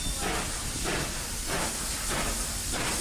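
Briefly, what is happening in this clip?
Steam locomotive working past.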